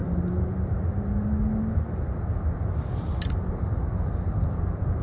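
Steady, fluttering low rumble of wind buffeting the microphone, with a single sharp click about three seconds in, as the float rig is cast.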